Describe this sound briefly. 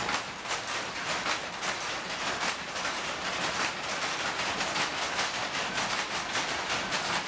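Power looms weaving cloth, running together in a loud, continuous, rapid mechanical clatter.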